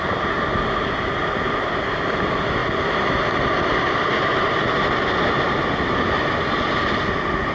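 Ocean surf washing and breaking over a rock ledge: a steady rush that swells slightly in the middle.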